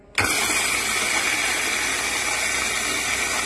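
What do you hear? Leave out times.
A few small clicks.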